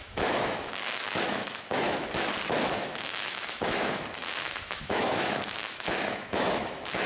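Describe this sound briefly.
Broekhoff Gold Tornado fireworks cake firing its 20 mm tubes.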